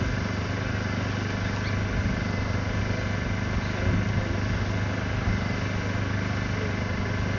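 A steady, unchanging mechanical hum from an engine running at constant speed, with a low drone.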